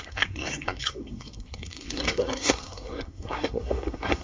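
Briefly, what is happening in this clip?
Close-miked wet chewing and smacking of spicy fire-noodle wraps, a dense run of sticky clicks from the saucy noodles, broken by two short pauses.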